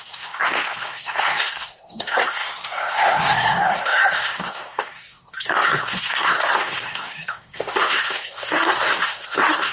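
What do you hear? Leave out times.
A steel shovel scraping and turning a heap of dry goat-manure pellets mixed with rice bran. The pellets rattle and crunch in quick, irregular strokes while the compost is mixed.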